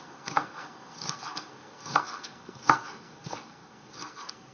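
Kitchen knife chopping onion finely on a plastic cutting board: irregular taps of the blade against the board, about one to two a second.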